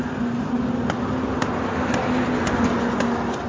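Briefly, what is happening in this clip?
Highway traffic passing close by.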